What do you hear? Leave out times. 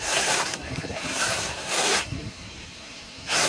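Stock Axial Capra RC rock crawler climbing a rock crack: about four short bursts of electric motor and drivetrain whine with tyres scrabbling on slick rock.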